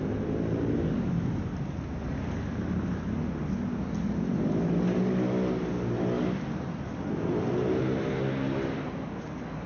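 Road traffic passing: a steady rumble with about three vehicle engines rising and then falling in pitch as they go by.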